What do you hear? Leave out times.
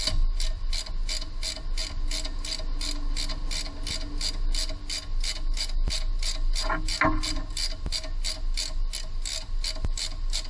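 Hand ratchet wrench clicking as it turns a control arm bolt on a car's front suspension.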